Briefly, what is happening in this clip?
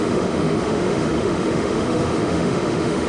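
Loud, steady drone of running machinery with a constant hum, and a few faint clicks as the compressor's wiring is handled.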